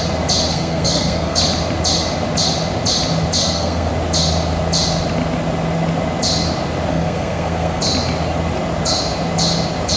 Soundscapes > Nature
East Brookfield Lake spring sunset atmos
Recorded in spring, at sunset in stereo at 16-bit at the East Brookfield Lake, MA, USA, using an Olympus LS-11 linear PCM recorder.
nature, birds, sunset, atmos, field-recording, lake, ambience